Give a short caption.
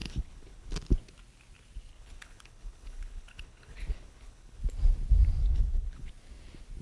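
Light clicks and taps of communion vessels (a paten of wafers and a metal chalice) being handled and set on the altar.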